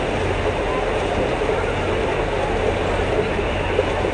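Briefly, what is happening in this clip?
Steady wash of splashing from swimmers racing down an outdoor pool, mixed with the low murmur of spectators.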